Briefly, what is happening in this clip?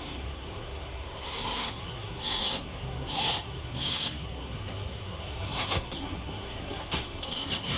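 Sandpaper rubbing against a wooden mallet head spinning on a wood lathe, with the lathe running steadily underneath.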